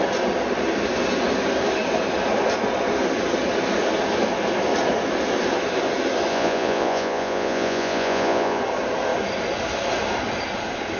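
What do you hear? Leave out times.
An EU07-family electric locomotive hauling a passenger train approaches and passes.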